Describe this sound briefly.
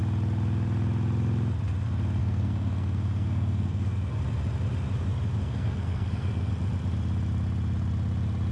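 Harley-Davidson Forty-Eight's air-cooled 1200 cc V-twin running through Khrome Werks slip-on mufflers, heard from the rider's seat.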